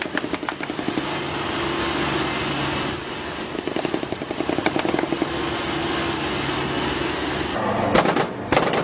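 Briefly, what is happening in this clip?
Bursts of automatic gunfire.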